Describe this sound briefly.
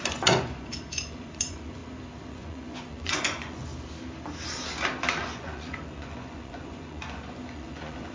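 Light metal clinks and knocks from the steel baskets and frame of an IKEA RÅSKOG trolley being handled and fitted together.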